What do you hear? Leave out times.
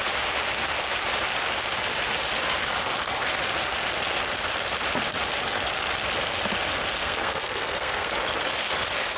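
Red-marinated beef short ribs sizzling on a hot cooking surface.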